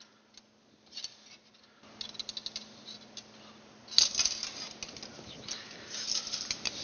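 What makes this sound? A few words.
tubing cutter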